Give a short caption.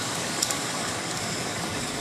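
Steady rain-like hiss, part of the dance's soundtrack played through the theatre speakers, slowly fading, with scattered faint clicks.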